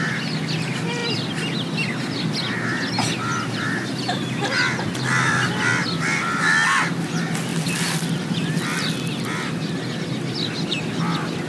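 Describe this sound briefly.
Outdoor bird chorus: many short calls and chirps scattered throughout, over a steady low hum.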